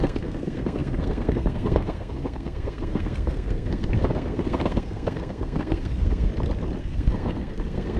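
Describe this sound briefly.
Mountain bike descending a rough downhill trail: wind buffeting the microphone over a constant clatter of tyres and frame jolting across the dirt.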